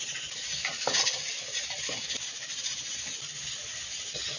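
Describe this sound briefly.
Chicken-feet stew sizzling in an open pressure-cooker pot on a gas stove, a steady hiss.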